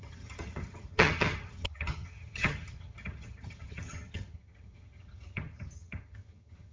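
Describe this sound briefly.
Wardrobe door knocking and rattling as a baby monkey hangs from its handle and clambers on it.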